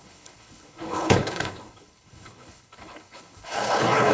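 Makita table saw being turned over onto its top on a wooden workbench: a solid knock about a second in as the saw sets down, then a longer scraping slide of the saw body across the bench near the end.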